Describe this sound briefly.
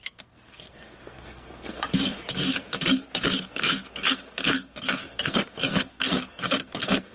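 Farrier's hand tools working a horse's shod hoof.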